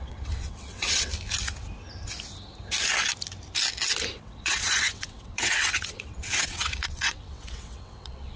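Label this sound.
trowel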